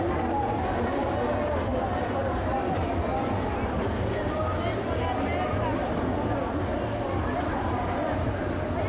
Mariscal Sucre, Saquisilí, Equador - Mercado Indígena de Saquisili - Indigenous Market of Saquisili
Caminhada pelo Mercado Indígena de Saquisili, Equador.
Hike through the Indigenous Market of Saquisili, Ecuador.
Gravador Tascam DR-05.
Tascam recorder DR-05.
Saquisilí, Ecuador, 11 April, ~09:00